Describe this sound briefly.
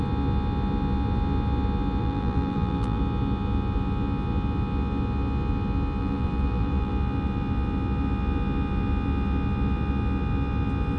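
Steady cabin noise inside an Airbus A320 climbing after take-off: a loud, even rush and low rumble with several steady whining tones from the jet engines over it.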